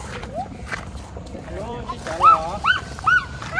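A small child's short, high-pitched squeals, about five in quick succession in the second half, each rising and falling in pitch.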